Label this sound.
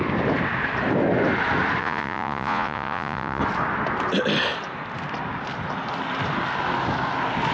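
traffic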